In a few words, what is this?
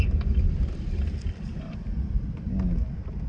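rumble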